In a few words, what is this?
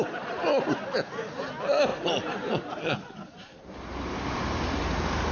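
human voice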